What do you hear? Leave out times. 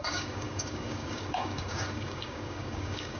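Raw chicken pieces being mixed by hand with spices in a stainless steel bowl, with a few light clicks against the bowl. Two sharp knocks.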